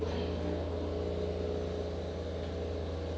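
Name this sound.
espresso machine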